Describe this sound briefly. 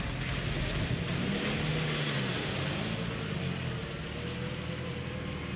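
Off-road 4x4 engines revving while driving through mud.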